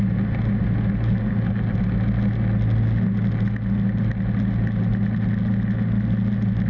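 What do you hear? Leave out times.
John Deere D140 lawn tractor's V-twin engine running steadily and loud, close up, while driving a front-mounted snow thrower through snow.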